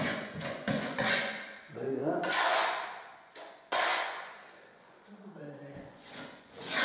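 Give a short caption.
Filling knife scraping and spreading undercoat plaster over a ceiling: repeated sweeps of the blade with many short taps and knocks as it is worked into the holes.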